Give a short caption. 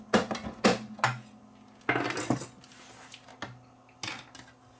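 Irregular metallic clinks, clicks and knocks of hand tools and small parts being handled while reassembling a CRT monitor, in clusters with quieter gaps, over a faint steady hum.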